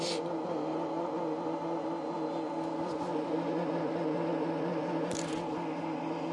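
Motor of a Creality K2 Plus printer and CFS filament box whirring at one steady pitch while it changes and feeds filament to the extruder, with a couple of light clicks, then stopping abruptly near the end.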